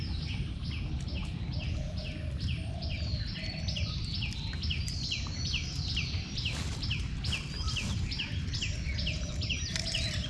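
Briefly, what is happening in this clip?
Outdoor ambience of birds chirping in a fast, steady series, over a low constant rumble.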